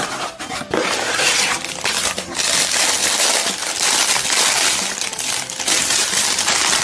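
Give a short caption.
Hands opening a cardboard box with scattered clicks and knocks.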